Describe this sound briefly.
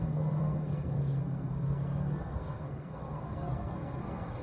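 A motor vehicle's engine running as it drives along the road, its note rising and falling with speed.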